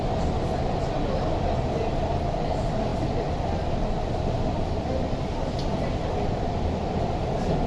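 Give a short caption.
Steady running noise from inside a Tokyu 5050 series subway car cruising through a tunnel: a continuous rumble of wheels on rail and car body, with no clear rise or fall in pitch.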